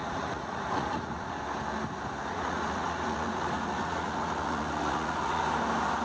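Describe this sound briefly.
Diesel engine of a Tata tipper truck running under load as it drives, its pitch rising and falling.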